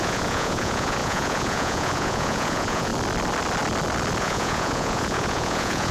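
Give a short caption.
Cabin noise of a Cessna 172 in flight: the piston engine and propeller running steadily under rushing airflow, loud and unchanging.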